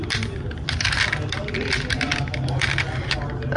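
Plastic rainbow-ball puzzle being twisted in the hands: irregular sharp clicks as its hemispheres turn and the loose balls inside shift. Near the end a person starts humming a steady held note.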